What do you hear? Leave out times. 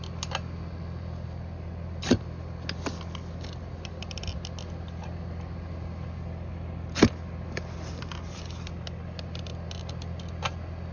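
A steady low mechanical hum.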